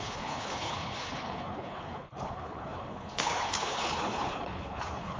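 Steady rustling and scuffing of an airsoft player's gear against a body-worn camera as he moves, with a few sharp knocks, several of them near the end.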